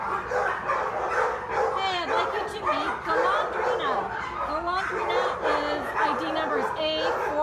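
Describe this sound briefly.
Several dogs barking, yelping and whining at once, their calls overlapping without a break.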